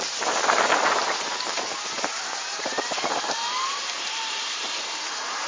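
Irregular crunching footsteps on a gravel path over a steady hiss, with a few faint rising bird calls in the middle and again near the end.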